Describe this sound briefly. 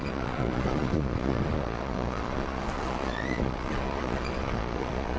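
Freight train rolling past: a steady rumble of wheels on rail.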